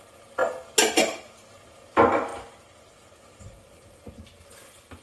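Kitchen utensils clattering against a stainless steel saucepan: a few sharp knocks about half a second in, a louder clatter about one and a half seconds in, then a few faint light taps.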